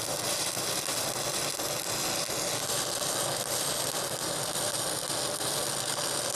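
Stick-welding arc on 90-10 copper-nickel, a 1/8-inch electrode burning at 100 amps: a steady crackling sizzle with frequent sharp pops. It stops suddenly at the very end.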